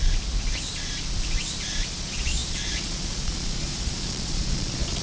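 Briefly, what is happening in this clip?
Outdoor ambience.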